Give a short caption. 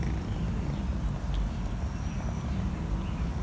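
Low, steady rumble with a few faint, short high whistles.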